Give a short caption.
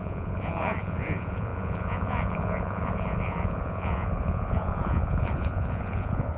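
Navy helicopter flying past overhead, a steady low rumble, with wind on the microphone and people talking.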